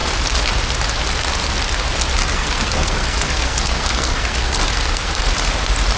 hedgerow, prule, ljubljana - rain on april leaves
Ljubljana, Slovenia